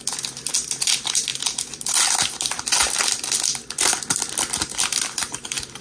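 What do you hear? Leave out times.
Foil wrapper of a Topps baseball card pack crinkling and tearing as it is pulled open by hand.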